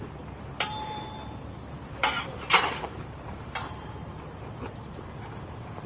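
Steel practice longswords clashing blade on blade in sparring: four sharp clangs between about a half and three and a half seconds in, the third the loudest, some leaving a brief metallic ring.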